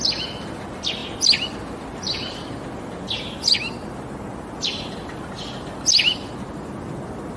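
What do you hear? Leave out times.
Small birds chirping.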